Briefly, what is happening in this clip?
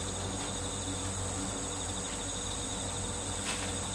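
Steady, continuous chirring of crickets or similar insects, with a few faint clicks.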